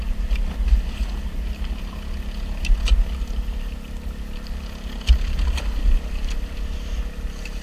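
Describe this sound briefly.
Steady low rumble and constant hum of the bowfishing boat's running machinery, its motor and on-board generator, with a few sharp clicks and knocks scattered through.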